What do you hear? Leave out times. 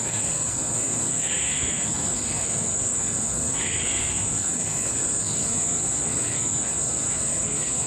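A steady, high-pitched drone of insects calling.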